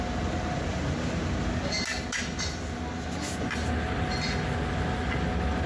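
A few sharp metallic clicks, the loudest a little over two seconds in, as a small washer and pin are fitted onto a drum brake shoe, over a steady low background rumble.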